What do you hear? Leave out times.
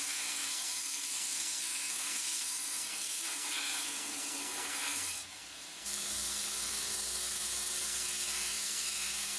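Grizzly 2x42 belt grinder running a coarse 36-grit belt while high-carbon steel is pressed against it, a steady grinding hiss of abrasive on steel.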